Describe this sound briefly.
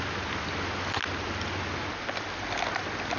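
Steady hiss of a camping gas burner under a small pot of simmering ramen broth, with clicks and clacks of chopsticks and toppings against the pot.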